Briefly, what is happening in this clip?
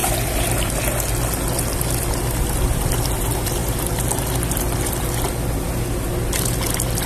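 Water poured from a plastic jug into a metal saucepan, splashing and trickling into the pan.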